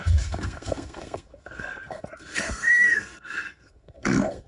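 A man's non-speech vocal sounds: strained breaths, grunts and snorts, with a brief high-pitched sound about three seconds in.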